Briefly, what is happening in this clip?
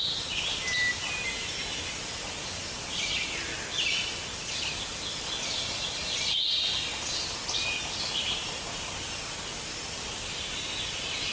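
Birds chirping and calling over a steady hiss, many short calls, a few of them louder, like a forest birdsong ambience.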